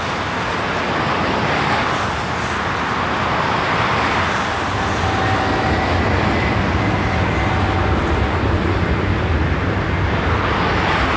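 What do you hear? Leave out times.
Diesel aircraft tug towing a Lufthansa Airbus A340-300, over a steady rush of airport jet noise.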